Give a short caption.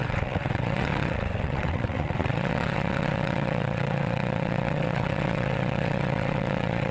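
Small race car's engine heard onboard, running hard in a heat race.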